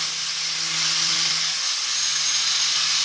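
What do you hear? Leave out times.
Homemade belt grinder driven by an angle grinder, its abrasive belt grinding the edge of a piece of old circular saw blade.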